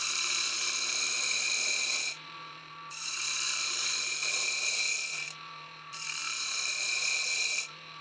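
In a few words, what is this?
wood lathe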